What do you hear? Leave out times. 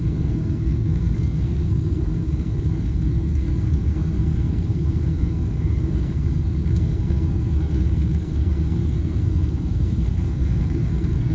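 Boeing 777-300ER's GE90 turbofans at takeoff thrust, heard from inside the cabin as a loud, steady, deep rumble through the takeoff roll and liftoff.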